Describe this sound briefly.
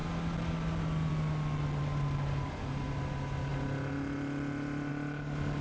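Caterham Superlight 106's 1.6-litre K-series four-cylinder engine, on individual throttle bodies and a custom 4-2-1 exhaust, heard on board while driving. Its note climbs and falls again and again as the car accelerates and eases off.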